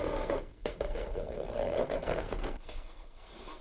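A scissor blade dragged along the taped seam of a cardboard box, slitting the packing tape: a steady dragging noise with one short click a little under a second in, dying away about three seconds in.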